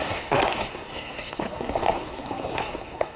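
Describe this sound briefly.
Granular activated carbon pouring through a plastic funnel into a filter tank with a steady hiss, while the plastic carbon bag crinkles and crackles as it is shaken empty.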